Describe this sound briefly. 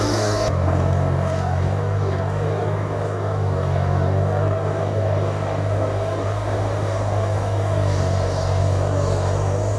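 Excavator engine running steadily under load, its note shifting abruptly a few times.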